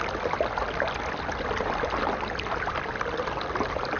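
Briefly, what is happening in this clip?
Steady babbling and trickling of a flowing stream.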